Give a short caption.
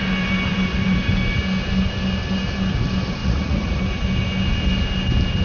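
Golf cart driving along a paved road at a steady speed: a steady hum with faint high whining tones from the drive, over rumbling wind and road noise on the cart-mounted microphone.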